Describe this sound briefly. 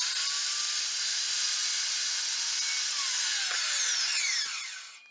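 Evolution R355 carbide-tipped chop saw running and cutting through PVC pipe with a steady high whine.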